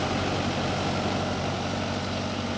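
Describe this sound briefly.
Surf breaking on a sandy shore, with wind buffeting the microphone in heavy gusts.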